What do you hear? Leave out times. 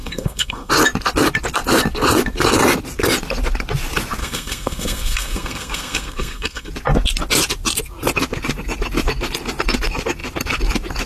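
Close-miked eating sounds: crunchy bites and wet chewing of fried food and noodles, many short sharp crunches with a few longer, louder bursts.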